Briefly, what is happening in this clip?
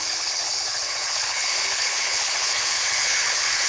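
Band sawmill running, its blade cutting lengthwise through a rain tree log.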